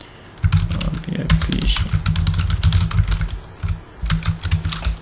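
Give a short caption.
Typing on a computer keyboard.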